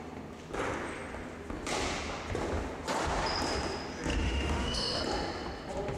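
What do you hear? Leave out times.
Badminton rackets striking a shuttlecock in a doubles rally.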